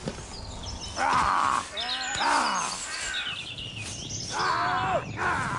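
Birds calling in woodland: a run of short calls that rise and fall in pitch, loudest about a second in.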